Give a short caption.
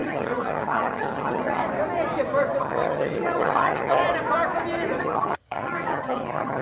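Many people chatting at once in a room, overlapping voices with no single speaker standing out.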